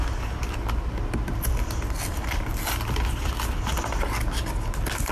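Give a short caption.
Hands handling a cardboard Everyburger snack box: faint scrapes and clicks of fingers and nails on the cardboard, over a steady low hum.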